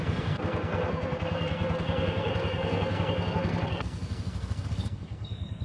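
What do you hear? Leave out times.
Small auto-rickshaw engine running with a fast, steady chug in street traffic.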